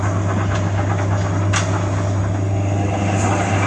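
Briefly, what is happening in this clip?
Beko Eco Care WMA 1510 W washing machine in its 60°C eco wash, the drum turning a load of tea towels in sudsy water, with a steady motor hum and a few sharp clicks.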